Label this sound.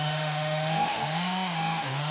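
chainsaw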